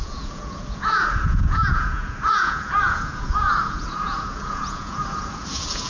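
Crow cawing, a run of about five caws between a half and three and a half seconds in. A brief low rumble sounds under the second caw.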